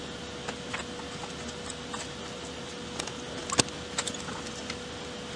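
Hand soldering of IC socket pins on a circuit board: scattered light clicks and taps as the soldering iron and solder work along the pins, the sharpest about three and a half seconds in, over a faint steady hum.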